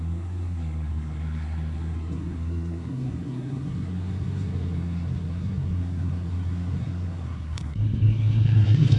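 Diesel passenger train running on the line, a steady low drone from its locomotive engine as it moves away. About seven and a half seconds in, the sound cuts abruptly to a second passenger train passing close at speed: a louder engine drone with rumble and rail noise.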